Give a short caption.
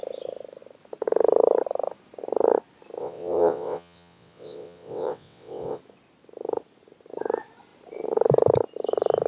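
Chorus of common frogs croaking at a breeding pond: many low, purring croaks in irregular bursts, some overlapping.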